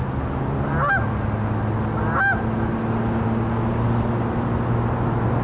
Cedar Creek Park, Parkway Boulevard, Allentown, PA, USA - A horde of geese in Lake Muhlenberg
I stumbled across a giant gathering of geese and they were pretty talkative. I got the mic as close as I could to the geese without disturbing them - no geese were harmed in the making of this recording!